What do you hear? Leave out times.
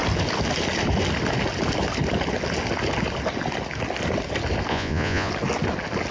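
Geothermal boiling mud pool: hot mud bubbling, popping and splattering in many short, irregular bursts that run on without a break.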